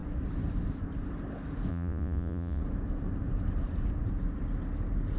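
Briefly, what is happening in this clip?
Wind buffeting the microphone over the low, steady rush of the sea.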